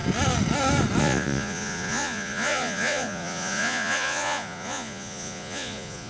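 Radio-controlled monster truck's motor whining, its pitch rising and falling over and over as the throttle is pulsed. A rough noise runs underneath it for the first second and a half.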